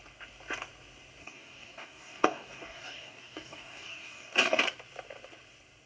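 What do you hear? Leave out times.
A briefcase being handled and opened: scattered sharp clicks and rustles.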